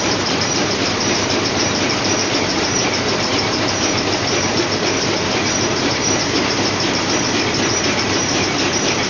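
Biscuit packing line running: vibratory feeders and steel conveyors give a loud, steady mechanical clatter, with a regular high ticking on top.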